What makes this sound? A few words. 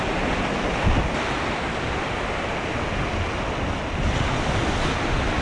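wind and waves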